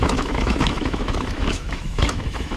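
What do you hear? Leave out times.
Mountain bike rolling over rocky dirt singletrack: knobby tyres crunching over stones, with repeated clicks and clatter from the bike. A heavy low wind rumble on the action-camera microphone runs under it.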